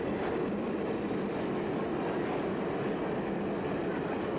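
A passenger train running at a station platform, a steady unbroken rumble.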